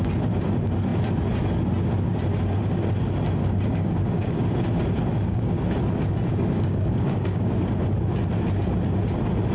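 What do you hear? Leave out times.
Steady low rumble of tyre, road and engine noise heard from inside a car driving at motorway speed.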